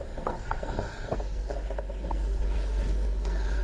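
A wooden spoon stirring in a metal soup pot as a yogurt mixture is stirred into simmering soup, with a few faint clicks and scrapes of the spoon in the first second or so. A low steady hum sets in after that.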